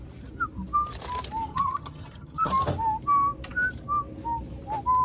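A man whistling a tune to himself: a string of about fifteen short, clear notes that hop up and down in pitch.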